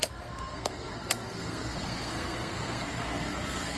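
Steady rumble of road traffic, with three sharp knocks in the first second and a half from a large knife striking a tender coconut's husk to open it.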